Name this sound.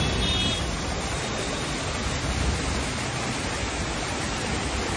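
floodwater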